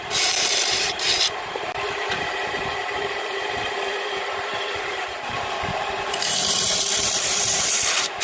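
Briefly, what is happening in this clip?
A hand-held chisel cutting a wood blank spinning on a homemade wood lathe: a rasping scrape of the tool on the turning wood, broken by many short gaps as the tool lifts off, over the steady hum of the lathe.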